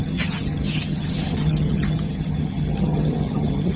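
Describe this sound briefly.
A steady low mechanical hum, like a motor running.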